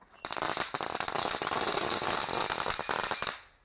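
A pile of small foil-wrapped firecrackers going off together in a dense, rapid string of loud cracks, starting about half a second in and dying away near the end.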